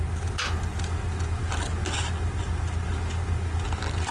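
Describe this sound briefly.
Small scissors snipping through cardstock while fussy cutting around a stamped image: a few scattered short snips.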